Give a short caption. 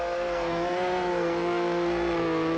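Motorcycle engine held at high revs during a stationary burnout, the rear tyre spinning against the tarmac. The revs waver slightly.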